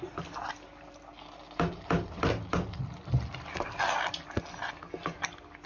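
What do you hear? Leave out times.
A spoon working through a pot of thick egusi soup with fish in it.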